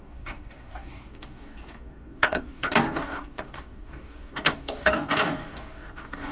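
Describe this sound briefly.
Knocks and clatter of a Siemens 30-circuit panel's metal enclosure being handled and set against the wall.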